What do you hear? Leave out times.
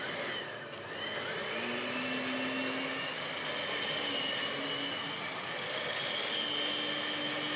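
Dyson DC15 upright vacuum cleaner running.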